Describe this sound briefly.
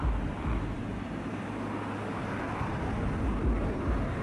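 Jet noise from a HAL Tejas fighter's single turbofan engine as it flies a display: a loud, steady rush with deep, uneven rumbling surges.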